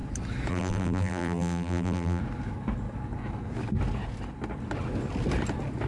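Off-road 4x4 engine running low and steady while the vehicle crawls over rough ground, with scattered knocks and clunks. The loudest is a sharp knock about four seconds in.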